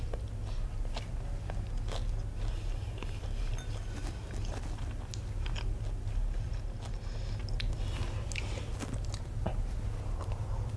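Close-miked chewing of a fried sausage on a stick crusted with diced potato, with crisp crunches and small wet mouth clicks scattered irregularly throughout.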